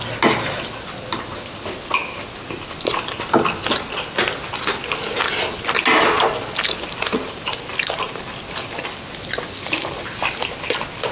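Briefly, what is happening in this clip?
Close-miked eating: chewing and biting with small crunches, and scattered light clicks of chopsticks and a spoon against the dishes.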